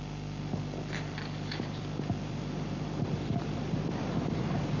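Steady low electrical hum with scattered soft knocks and clicks, about one or two a second, coming more often toward the end.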